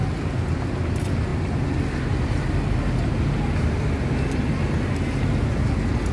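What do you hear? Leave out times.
Steady rumble of motor traffic.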